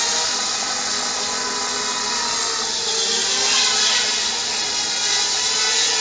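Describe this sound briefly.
Small FPV racing quadcopter's motors and propellers whining as it flies low past the camera, a steady buzz made of several tones.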